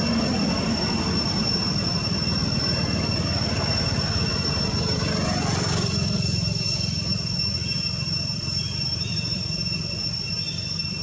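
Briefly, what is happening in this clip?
Outdoor background noise: a steady high-pitched whine over a low rumble.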